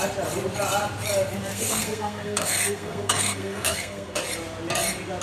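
Metal scraper of a mawa (khoya) kettle's stirrer scraping around the metal pan of cooking milk: a rhythmic metallic scrape about every two-thirds of a second over a low steady hum.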